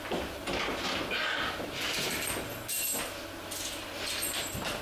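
Light knocks, clicks and rustling of things being handled, with one sharp click about three seconds in.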